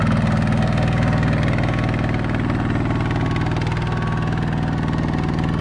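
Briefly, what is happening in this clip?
Single-cylinder diesel engine of a two-wheel walking tractor running steadily while it drags a loaded trailer of rice sacks through mud.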